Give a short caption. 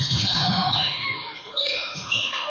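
Basketball court game sound: a ball bouncing on the hardwood and short high squeaks of sneakers on the floor, over the low murmur of the gym.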